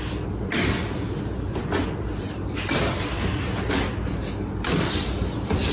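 Cloth wiping and rubbing over wet car window glass, with a few sharp knocks and taps, the loudest just under a second in, over a steady low hum.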